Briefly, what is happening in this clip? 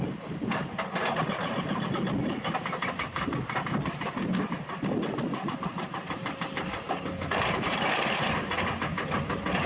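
Diesel engines of a hydraulic excavator and dump trucks running continuously as the excavator digs and loads dirt and rock.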